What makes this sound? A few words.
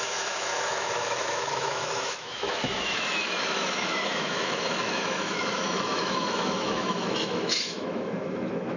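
hammer and chop saw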